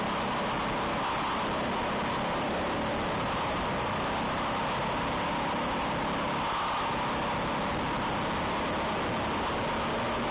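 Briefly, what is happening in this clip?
Briggs & Stratton LO206 single-cylinder four-stroke kart engine running hard at racing speed, recorded close up from the kart itself: loud and steady.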